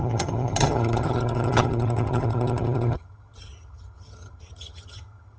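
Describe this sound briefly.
Drill press motor running steadily while a small bit drills through a thin steel plate, with scattered sharp clicks and scrapes as the bit cuts the metal.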